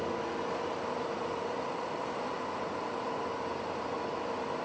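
Vertical wheel lathe turning a railway wheel during refurbishment: a steady machining noise with a constant whine.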